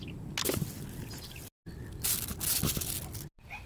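Sped-up handling noises: a plastic bag crinkling and a few tool clicks, cut into short pieces with two sudden dropouts.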